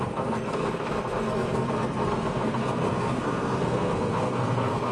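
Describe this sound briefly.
A tractor's diesel engine running, heard from inside the cab, freshly started with dark smoke coming from its stack.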